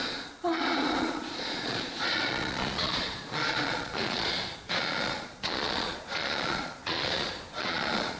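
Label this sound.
breathing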